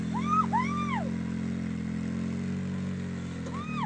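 Polaris RZR side-by-side's engine running steadily at low revs as it crawls up a steep rock slab. Two short, high squeals that rise and fall come about half a second in, and another comes near the end.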